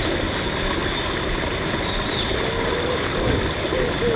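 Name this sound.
pigeon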